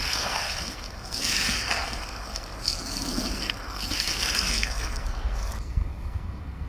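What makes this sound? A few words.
water pouring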